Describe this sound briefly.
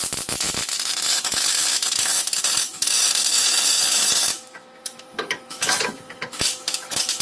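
Electric arc welder crackling steadily as a broken weld on a snowmobile's steel chassis is re-welded.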